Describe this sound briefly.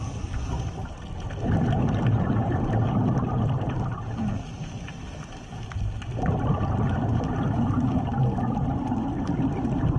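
Scuba regulator breathing underwater: a hissing inhale.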